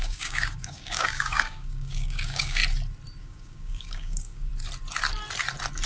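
A spoon stirring thick, lumpy gram-flour (besan) pakora batter in a bowl, making a series of irregular scraping, squelching strokes.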